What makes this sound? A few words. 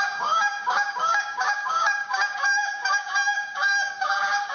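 goose call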